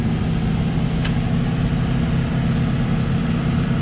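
Off-road Kia 4x4's engine idling steadily, with a single short click about a second in.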